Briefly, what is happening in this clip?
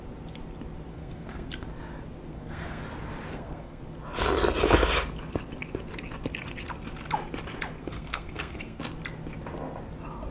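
Close-miked eating of yukgaejang, spicy beef soup: wet chewing clicks all through, broken by several loud slurps of soup and noodles.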